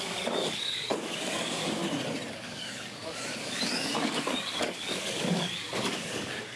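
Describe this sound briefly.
Radio-controlled monster trucks racing, their electric motors giving a high whine that glides up in pitch as they accelerate, with several knocks from the trucks hitting and landing off ramps.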